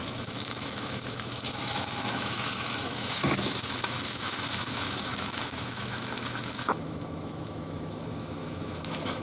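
French toast frying in melted butter in a nonstick pan, a dense crackling sizzle that surges about three and a half seconds in as the slice is turned over onto its wet side. A sharp clack comes a little past halfway, after which the sizzling is much quieter.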